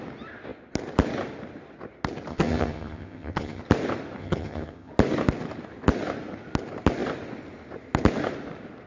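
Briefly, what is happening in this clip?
A 36-shot, 500-gram consumer firework cake firing shot after shot in quick succession.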